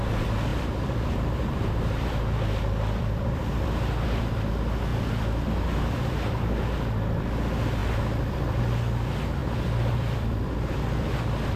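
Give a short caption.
Wooden longtail boat's engine running steadily at speed, with water rushing and splashing along the hull and wind buffeting the microphone.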